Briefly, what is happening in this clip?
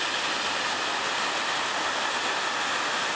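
A long freight train rolling past, a steady rush of wagon wheels on the rails.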